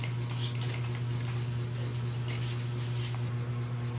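Barber's scissors snipping hair in short irregular clicks, over a steady low hum.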